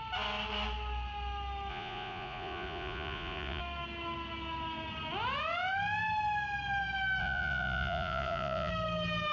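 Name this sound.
fire truck siren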